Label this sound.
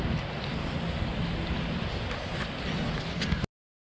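traffic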